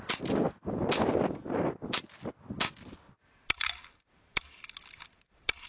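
.22 rifle shots: about six sharp cracks, roughly a second apart, as a lithium polymer battery is hit and blown apart. A rushing noise fills the gaps between the first few shots.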